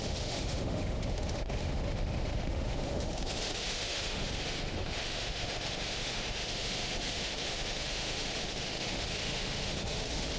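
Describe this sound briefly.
Go-kart engine running at racing speed, heard onboard with heavy wind noise on the microphone; the engine note rises and falls through the laps.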